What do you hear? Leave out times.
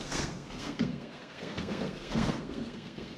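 Rustling clothing and clinks and knocks of caving rope gear (descender, karabiners) as a caver handles a rope at the head of a shaft, with indistinct voices.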